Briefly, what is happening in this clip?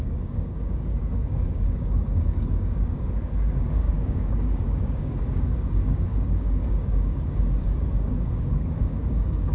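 Steady low rumble of a car on the move: road and engine noise.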